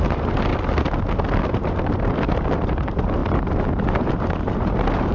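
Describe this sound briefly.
Loud, steady wind rushing over an action camera's microphone during a tandem parachute descent under an open canopy.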